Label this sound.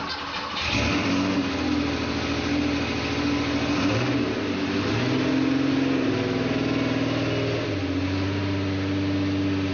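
car engine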